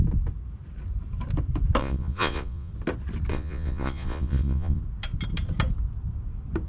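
Irregular clicks, taps and knocks of a hand tool and plastic parts being worked in a car's engine bay as the cooling fan and its cover are refitted. A low rumble sounds right at the start.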